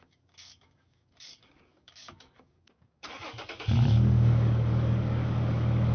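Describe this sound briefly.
A few light taps.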